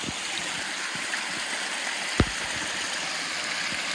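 Stream water running steadily, with one sharp knock about two and a half seconds in.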